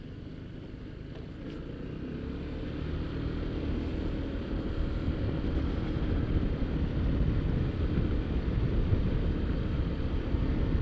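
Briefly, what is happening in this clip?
Honda ADV150 scooter's single-cylinder engine running on the move, with a low rumble of engine and road noise.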